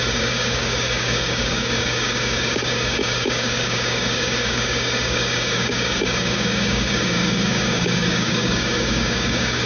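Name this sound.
hard drive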